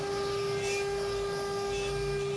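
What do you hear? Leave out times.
CNC router spindle running with a steady high-pitched whine while its bit cuts.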